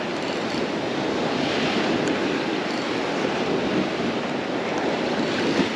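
Surf breaking and washing up a sandy beach in a steady rush, with wind noise on the microphone.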